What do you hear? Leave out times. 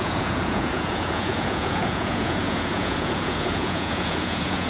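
Heavy construction machinery running steadily: a continuous, even engine noise with no breaks or impacts.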